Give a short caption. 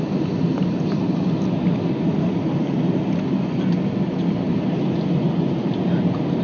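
Airbus A320 cabin noise beside the wing: steady jet engine and airflow rumble on final approach.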